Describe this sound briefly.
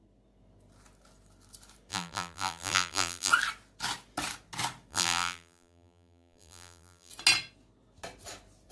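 Metal spoon scraping and stirring through crushed, crumbly powder on a glass plate, in bursts of quick strokes with short pauses between.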